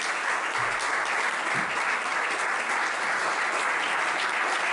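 A small group of people standing and clapping in a large hall: steady, sustained applause.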